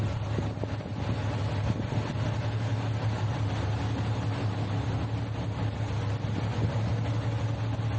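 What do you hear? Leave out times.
A patrol vessel's engines drone steadily with a low hum while it tows a fishing boat, mixed with rushing wake and wind noise on the microphone.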